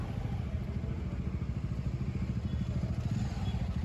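Motorcycle engine running close by in street traffic, a fast steady low pulsing that grows a little louder in the second half.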